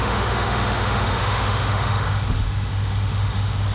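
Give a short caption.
Steady low drone of a Hatteras motor yacht's marine diesel running, heard from inside the hull.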